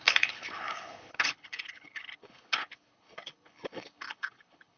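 Irregular metallic clinks and small rattles of an angle grinder's disc and flange nut being taken off, louder in the first second and a half and lighter after.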